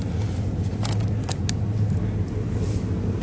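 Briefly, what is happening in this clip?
Steady low hum of a convenience store's background noise.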